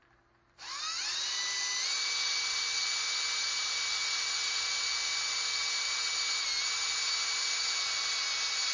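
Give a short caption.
Milwaukee M18 cordless drill boring a small pilot hole through a 3D-printed PLA part.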